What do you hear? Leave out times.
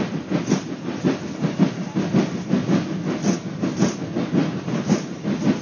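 Street parade noise.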